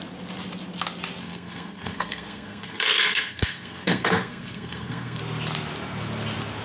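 Packing tape pulled off a handheld tape dispenser: a loud rasp about two and a half seconds in, a sharp click, then a second, shorter rasp. Bubble wrap crinkles quietly while it is handled.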